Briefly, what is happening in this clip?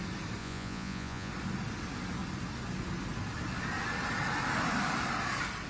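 Steady din of a steelworks casting bay while molten steel is poured from a ladle into ingot moulds: a constant hum under a broad hiss.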